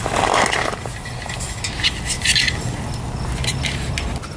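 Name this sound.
ratchet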